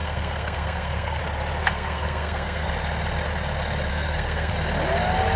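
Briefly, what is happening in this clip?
Freightliner hi-rail dump truck's diesel engine idling steadily.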